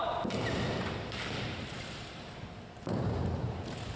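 Badminton rally: two sharp racket strikes on the shuttlecock, one just under half a second in and one about three seconds in. Between them come the thuds of players' footwork on the court mat, with short shoe squeaks after the first strike.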